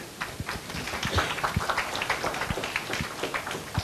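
Scattered applause from a small audience, with many separate claps that build about a second in and thin out near the end.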